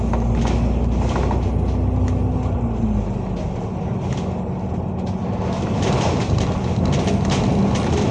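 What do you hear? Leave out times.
Alexander Dennis Enviro500 MMC double-decker bus under way, heard from inside the upper deck: engine and driveline running with a steady hum, amid body rattles and knocks.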